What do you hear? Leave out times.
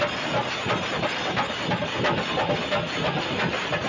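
Several chenda drums beaten fast with sticks by a chenda melam troupe: dense, continuous drumming with no break.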